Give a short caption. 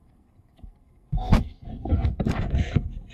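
Scattered thumps, knocks and rustling from people moving about in a quiet room.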